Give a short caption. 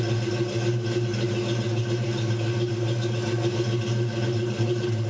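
1995 Ford Mustang GT's 5.0-litre (302) V8 idling steadily through Flowmaster mufflers, with no revs.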